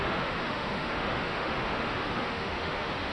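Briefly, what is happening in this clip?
Loud, steady rush of wind over the onboard camera of an electric RC warbird in flight, with the faint whine of its brushless motor and propeller coming and going. There are a few brief surges as the plane manoeuvres.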